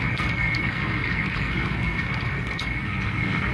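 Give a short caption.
HO scale model freight cars rolling over track.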